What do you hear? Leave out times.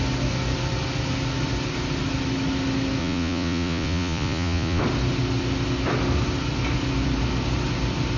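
2980-ton Husky plastic injection molding machine running.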